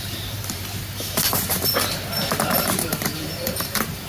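A pink planner sticker being handled and pressed down onto a paper planner page by fingers: faint scattered crinkles and light taps that begin about one and a half seconds in.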